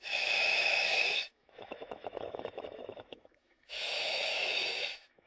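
An underwater diver breathing through a demand valve: two inhalations a little under four seconds apart, each a sharp hiss lasting about a second, each followed by a quieter crackling exhalation.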